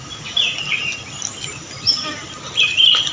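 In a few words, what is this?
bird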